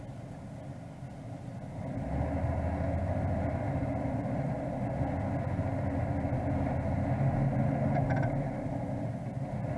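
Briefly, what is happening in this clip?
Off-road vehicle's engine running at low speed on a rough dirt track, heard from inside the cabin, with a steady drone and a few light knocks from the body.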